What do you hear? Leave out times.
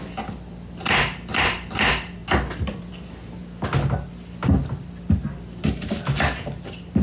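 Kitchen knife slicing a peeled onion on a wooden cutting board: about twenty sharp knocks as the blade strikes the board, in uneven runs with short pauses between. A faint steady low hum sits under it.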